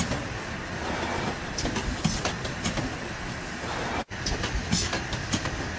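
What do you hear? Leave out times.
Automatic turntable bottle-filling machine running: a steady mechanical noise with frequent sharp clicks and short high hisses from its pneumatic air-blowing and filling heads and the indexing bottle conveyor.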